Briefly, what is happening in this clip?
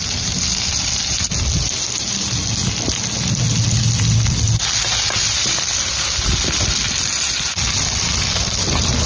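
Chicken breasts frying in butter and oil in a nonstick pan: a steady sizzle with a few light ticks.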